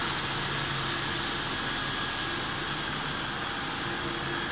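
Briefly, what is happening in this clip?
Automatic carpet washing machine (Hanta AMP-02) at work: a steady hiss of water spraying onto a wet rug under the moving washing carriage, over a low motor hum.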